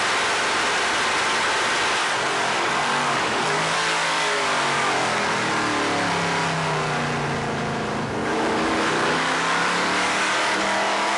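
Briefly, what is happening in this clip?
Racing stock car engine heard from inside the cockpit.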